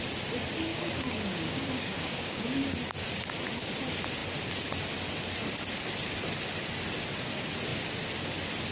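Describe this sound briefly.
Torrential rain pouring down in a steady, dense hiss that does not let up.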